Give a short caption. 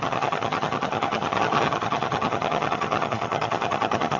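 Brother PE770 embroidery machine stitching, its needle running in a fast, even rattle of strokes.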